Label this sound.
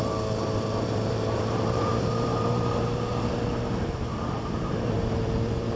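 motorcycle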